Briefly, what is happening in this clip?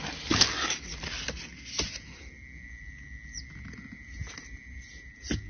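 Scattered knocks, scrapes and crunches of a wooden stick digging into dry, caked mud and of dry lotus leaves being handled.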